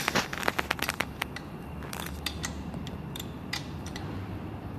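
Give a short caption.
Hand socket wrench turning bolts on a Thermo King engine's cylinder head, giving scattered sharp metal clicks and ticks.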